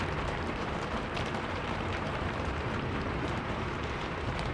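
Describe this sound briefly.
Rain falling on a rooftop: a soft, steady patter with a few sharper single drops standing out.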